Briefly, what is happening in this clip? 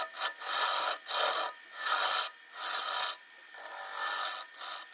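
Wood being sanded or rubbed by hand, most likely the maple bowl.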